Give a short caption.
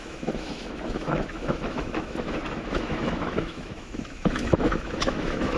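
Mountain e-bike riding over a trail: a steady rolling rattle with wind buffeting the microphone, broken by scattered sharp knocks and clatters.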